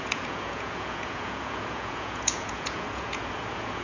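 A few faint, short clicks of small plastic torch parts being handled and fitted into the opened torch casing, over a steady low hiss.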